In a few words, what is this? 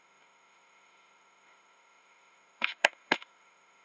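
hum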